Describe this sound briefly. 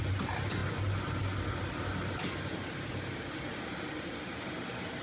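Sharp ST-40 CNC lathe running.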